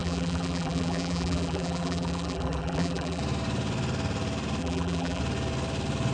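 A small engine on a fishing boat running steadily at idle, with an even rapid beat.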